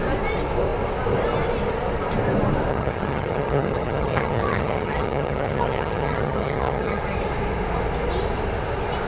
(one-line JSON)
{"title": "Da'an District, Taipei - soundwalk", "date": "2013-06-22 13:28:00", "description": "MRT stations, from Zhongxiao XinshengSony to Guting, PCM D50 + Soundman OKM II", "latitude": "25.04", "longitude": "121.53", "altitude": "13", "timezone": "Asia/Taipei"}